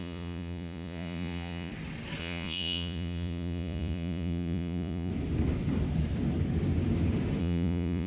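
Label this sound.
car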